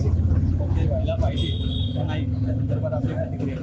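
Low, steady engine rumble of a road vehicle close by, easing slightly toward the end, under men talking.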